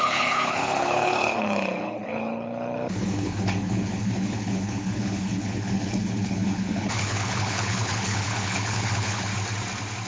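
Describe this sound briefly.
A 1966 Plymouth Satellite's 426 Hemi V8 being driven slowly.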